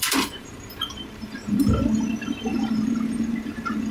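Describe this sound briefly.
John Deere tractor engine running, heard inside the cab.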